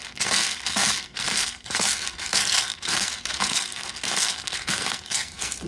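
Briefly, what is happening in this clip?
Disposable black pepper grinder being twisted over food.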